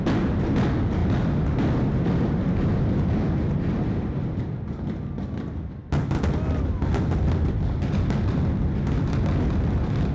The demolition of a ten story building, constructed near Union Station in 1928 to house traveling salesmen. The implosion was executed to make way for high rise luxury apartments. 400 holes were drilled, 350 lbs. of dynamite was inserted, and...
Houston, TX, USA, 9 December, 12:30